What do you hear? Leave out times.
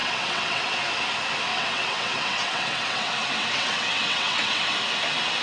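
A steady, loud hiss, like rushing air, with a few faint scattered clicks as the engine is turned over by hand with a long wrench.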